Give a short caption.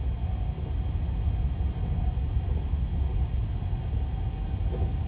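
BM 72 electric multiple unit standing still with its onboard equipment running: a steady low hum and rumble.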